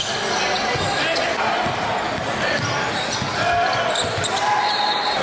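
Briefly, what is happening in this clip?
Live sound of a basketball game in a gym hall: indistinct voices of players and spectators with basketball bounces on the hardwood floor, echoing in the large room.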